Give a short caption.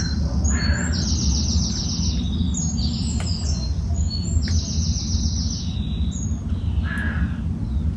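Wild birds calling.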